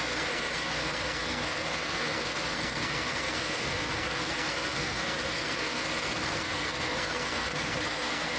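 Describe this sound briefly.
Steady background hiss with a faint electrical hum from the dive's control-room audio feed.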